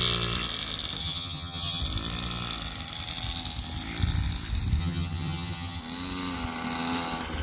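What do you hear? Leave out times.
Yamaha PW50 youth dirt bike's small two-stroke engine running at low speed, its revs rising and falling again and again as the throttle is opened and eased off.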